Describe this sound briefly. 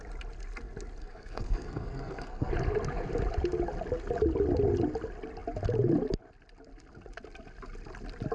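Water gurgling and sloshing around a diver swimming in the sea.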